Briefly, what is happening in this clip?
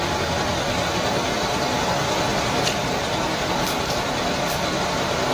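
Steady background hiss and rumble, with a few faint clicks of small carburetor parts being handled.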